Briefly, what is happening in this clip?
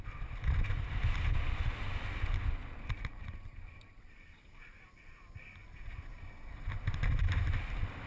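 Mountain bike riding fast down a dirt singletrack.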